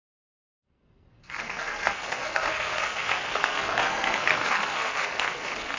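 An audience applauding: silence for about a second, then a quick swell into dense, steady clapping that cuts off suddenly near the end.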